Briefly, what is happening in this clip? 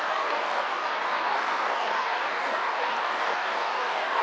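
Shallow woodland river rushing steadily over stones and rocks, a continuous even flow of water.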